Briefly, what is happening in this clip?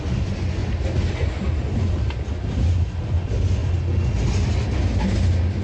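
Coal cars of a freight train rolling past: a steady low rumble of steel wheels on rail, with clickety-clack over the rail joints.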